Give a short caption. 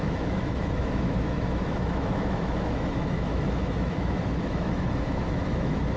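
Steady engine and road noise heard inside a moving car's cabin.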